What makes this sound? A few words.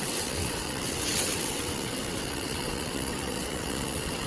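boiling water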